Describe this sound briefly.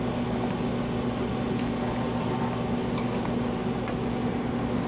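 Steady low room hum.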